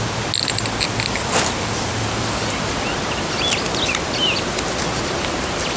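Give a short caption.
Steady outdoor hiss with a few sharp clicks and taps.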